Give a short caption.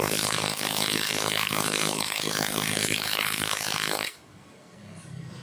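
Two cordless impact drivers, an NRT Pro and a Total, hammering at once as they drive long lag screws into wood: a dense, rapid rattle of impacts.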